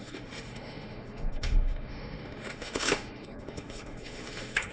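Yellow paper postal mailer being torn open by hand, in a few short crackly rips, the loudest about three seconds in and two more near the end.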